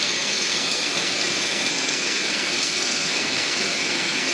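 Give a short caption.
XGJ850 sawdust pellet mill running steadily under load while pressing wood pellets.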